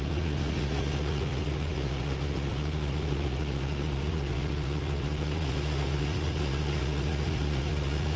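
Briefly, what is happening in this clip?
Small aircraft's engine and propeller droning steadily in level cruise, heard from inside the cockpit, with no change in pitch.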